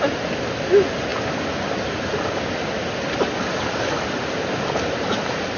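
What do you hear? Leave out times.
Stream water rushing steadily.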